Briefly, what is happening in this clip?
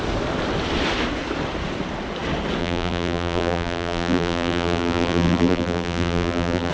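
Wind buffeting the microphone over the rush of sea water around a Hallberg-Rassy 54 sailing yacht running fast downwind.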